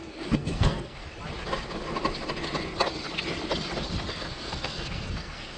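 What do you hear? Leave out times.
Mountain bike riding along a dirt trail.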